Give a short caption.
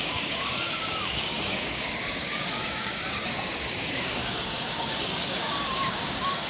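Burst water main sending a tall jet of water high into the air, heard as a steady rushing hiss of spraying and falling water.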